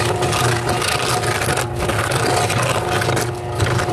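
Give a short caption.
Scroll saw running, its fine blade cutting slowly through acrylic sheet; a faint, steady motor hum under a light cutting texture.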